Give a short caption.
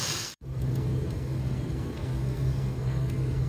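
Turboprop aircraft engine noise from an ATR 72-600. First, outside beside the parked plane, comes a steady high whine over a rushing sound.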